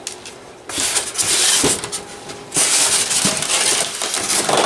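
Styrofoam packing being handled and pulled apart, with rustling, scraping and crinkling. It comes in two bursts: one about a second in, and a longer one from about three seconds to near the end.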